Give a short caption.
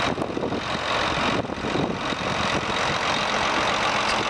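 John Deere 9300 tractor's diesel engine idling with a steady hum.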